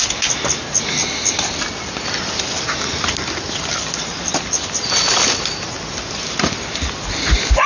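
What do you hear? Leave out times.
Scattered rustling and clicking of a phone camera being handled and moved.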